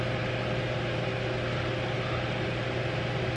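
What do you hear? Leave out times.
Electric fan running steadily: an even rush of air with a low motor hum and a thin, steady tone above it.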